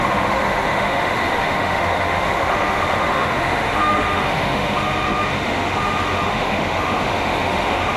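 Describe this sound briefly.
Caterpillar D8T dozer's C15 diesel engine running steadily.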